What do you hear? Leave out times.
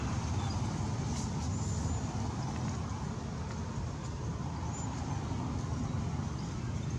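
Steady low rumble of road traffic, with a couple of faint short high chirps.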